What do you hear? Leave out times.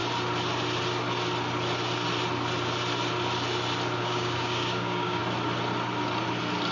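Drill press motor running steadily with a constant hum while the bit is fed down into a block of wood.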